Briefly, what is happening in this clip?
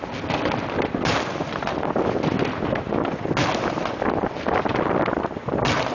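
Daytime noise fireworks of a 'diana' salvo: a rapid, unbroken rattle of bangs from aerial salute shells.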